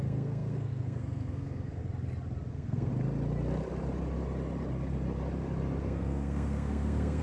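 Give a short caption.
Small motorbike engine running under way, its pitch rising and falling with the throttle, over road and wind noise. A single sharp bang comes late on.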